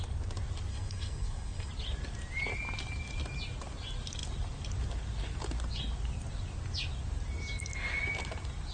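Small pet parrots chirping softly: scattered short chirps, two held whistles and a quick rising call near the end, with light clicks, over a low steady rumble.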